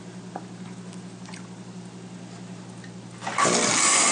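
Jura Impressa F50's professional frother: a low steady hum, then a sudden loud hiss about three seconds in as the steam comes on. The spout spits an initial flush of hot water along with the steam, which the technician calls not a very happy situation for a frother of this quality.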